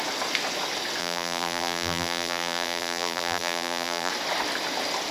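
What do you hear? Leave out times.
Pot of vegetable soup boiling on the stove, a steady bubbling.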